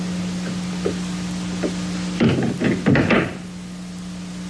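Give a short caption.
A door being shut.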